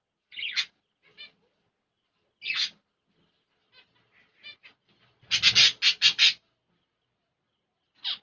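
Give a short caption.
Finch nestlings chirping in short bursts of rapid, high notes separated by silent pauses.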